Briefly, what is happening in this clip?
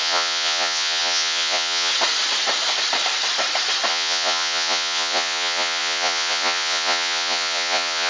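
Steam-hauled train in motion heard from an open carriage window: a steady rushing hiss of running noise and steam, with many small clicks and knocks from the wheels and carriages.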